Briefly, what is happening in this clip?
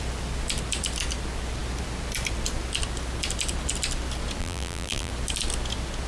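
Computer keyboard being typed on in short, irregular bursts of keystrokes with brief pauses between them, over a faint steady low hum.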